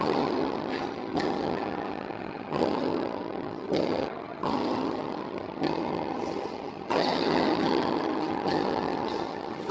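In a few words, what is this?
tennis ball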